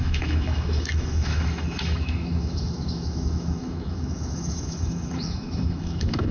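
Steady low hum of a bow-mounted electric trolling motor holding the bass boat in position, with a few sharp clicks from fishing rod and reel handling.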